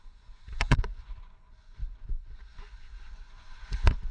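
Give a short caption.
Snowboard sliding and scraping over crusty snow, heard through an action camera riding along, with a low rumble of wind on the microphone. Sharp knocks come with bumps in the snow.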